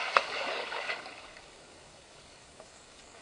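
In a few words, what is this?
elephant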